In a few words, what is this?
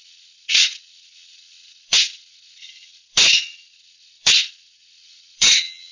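clicks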